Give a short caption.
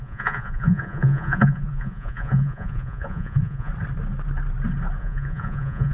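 Onboard sound of a small fishing boat on open water: a steady low rumble of wind and water against the hull, with irregular knocks and slaps throughout.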